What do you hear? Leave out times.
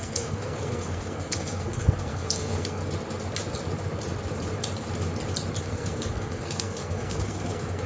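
Several people eating roti and curry by hand: soft chewing and tearing, with scattered small clicks over a steady low hum.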